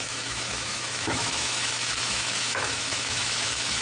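Diced onion and tomato sizzling in a frying pan while flaked tuna is tipped in from an upturned can. Two sharp knocks cut through the sizzle, about a second in and again near three seconds.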